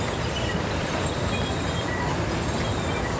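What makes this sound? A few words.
band saw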